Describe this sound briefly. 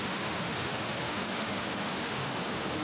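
Water pouring from spouts and jets into tiled hammam bathing pools: a steady rushing splash.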